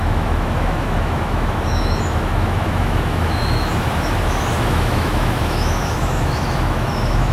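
Scattered short, high chirps and whistles from a large flock of small birds wheeling overhead, over a steady low background rumble.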